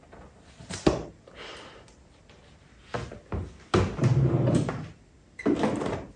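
A wooden bedside-table drawer sliding open and then shut, two scraping slides each about a second long, after a sharp knock and rustling from handling a notebook.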